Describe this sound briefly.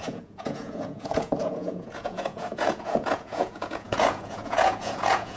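Scissors cutting through a paper milk carton, with sharp snips and handling clicks.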